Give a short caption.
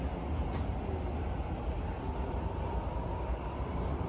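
São Paulo Metro train running through the station: a steady, loud, deep rumble.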